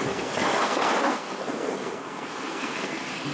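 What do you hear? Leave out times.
Skis sliding over snow.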